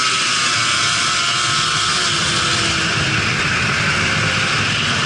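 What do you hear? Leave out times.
Arctic Cat 800 triple snowmobile's three-cylinder two-stroke engine running under way, its pitch rising and falling as the throttle changes, over a steady hiss.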